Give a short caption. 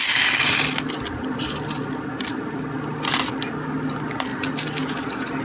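Small plastic zip bag of beads and a paper label strip being handled and crinkled.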